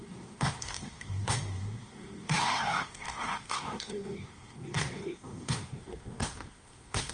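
Palm fronds and brush being chopped with a blade: sharp chops roughly once a second, about eight of them, with faint voices between the strikes.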